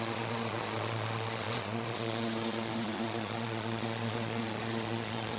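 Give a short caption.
Steady whir of cooling fans over an electrical hum from a test load bank carrying a Benning Tebevert 2500 inverter under test.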